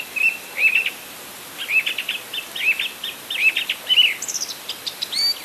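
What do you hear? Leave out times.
Birds calling in short, repeated chirps and quick trills over faint outdoor background noise.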